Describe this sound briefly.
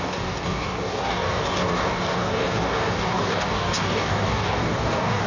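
Semi-truck's diesel engine running steadily under way, heard from inside the cab along with road noise and a few light clicks and rattles.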